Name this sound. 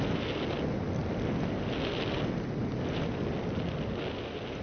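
wind noise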